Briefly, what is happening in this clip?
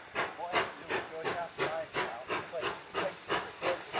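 GWR 4-6-0 steam locomotive working hard as it pulls its train away.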